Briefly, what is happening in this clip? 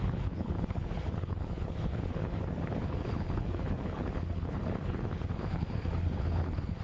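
DJI Phantom quadcopter's motors and propellers buzzing steadily, heard from the camera mounted on the drone, with the pitch shifting slightly as it manoeuvres.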